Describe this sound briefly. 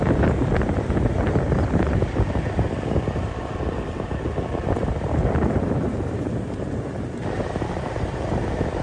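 Wind rumbling on the microphone of a camera carried at a run across grass, with an uneven thud and rustle from the running.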